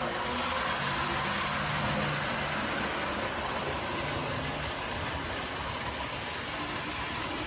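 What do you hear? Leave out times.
Marx 994 tinplate toy steam locomotive, fitted with a Marx 333 or 1829 motor, running steadily around tubular three-rail track: a continuous electric-motor whir and rolling rumble of wheels on the metal rails.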